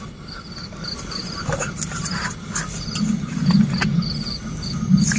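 Crickets chirping, short high chirps repeating about twice a second, with a few light knocks as the cooking pot is handled. A low hum comes and goes in the second half, and a louder rustle comes near the end.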